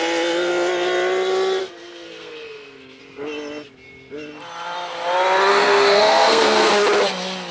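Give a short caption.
Lancia Stratos rally car's Ferrari Dino V6 engine revving hard, its pitch rising and falling through the gears.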